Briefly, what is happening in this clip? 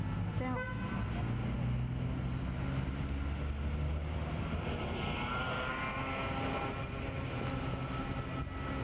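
Steady low rumble of city traffic, with a few faint higher tones over it.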